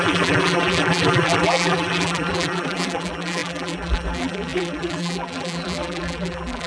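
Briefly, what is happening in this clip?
Outdoor trackside background noise.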